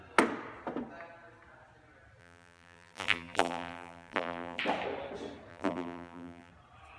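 Pool balls clacking: the cue tip striking the cue ball and hard ball-on-ball hits. There are two sharp knocks about half a second and a second in, then five more between about three and six seconds.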